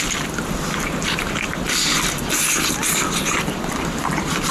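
A person biting into a tortilla wrap and chewing it: a sharp bite right at the start, then faint, irregular chewing sounds.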